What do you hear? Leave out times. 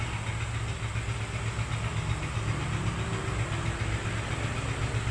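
Yamaha XS650's air-cooled parallel-twin engine idling steadily, running after a cold start following two weeks unused.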